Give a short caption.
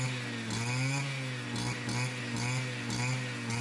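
Stihl FS230 brush cutter's two-stroke engine running.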